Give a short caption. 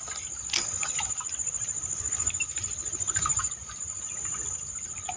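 Insects calling at the waterside.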